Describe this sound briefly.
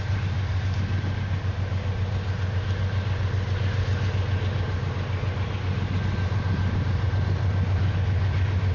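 Two CSX diesel locomotives pulling a freight train across a bridge, engines running with a steady low hum.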